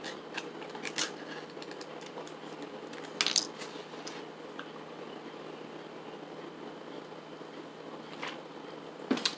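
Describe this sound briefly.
A person tasting a drink: a few faint, short sip, swallow and handling noises.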